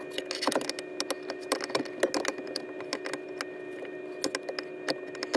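Irregular small metallic clicks, taps and rattles from the upper steering shaft and its joint as they are handled and wiggled by hand, a few knocks standing out louder than the rest. Under them runs a faint steady hum.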